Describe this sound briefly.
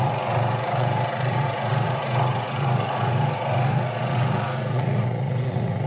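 Scroll saw running, its reciprocating blade cutting through a thin piece of wood with a fast, even chatter.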